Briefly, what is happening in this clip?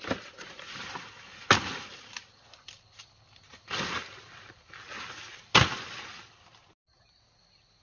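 Plant material being cut and handled by hand.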